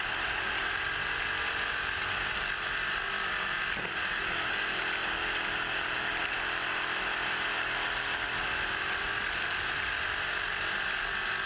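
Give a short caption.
Crate sprint car's GM 602 crate small-block V8, heard from on board, running hard at race speed on a dirt oval. It is loud and steady, its pitch dipping and rising a little now and then.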